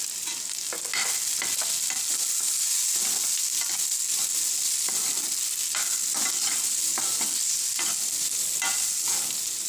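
Green capsicum and peas frying in oil in a metal pan with a steady sizzle, while a steel spoon stirs the ground spices through them, scraping and clinking against the pan at irregular moments.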